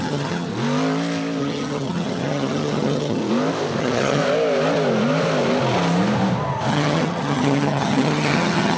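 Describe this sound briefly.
Rock bouncer buggy engines revving hard in repeated up-and-down bursts as the buggies climb, tip and roll on a steep rocky hill. The sound drops out briefly a couple of times.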